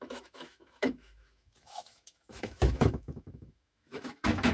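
Handling noise as a hard plastic RC model van body is lifted off its chassis and the parts are set down on a cardboard box: a run of knocks, rattles and rustles, with the heaviest thumps about three seconds in and again near the end.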